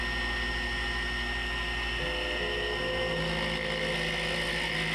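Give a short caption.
Taig CNC mill running its cut-out program: the spindle motor gives a steady whine while the stepper-driven axes feed the quarter-inch flat end mill.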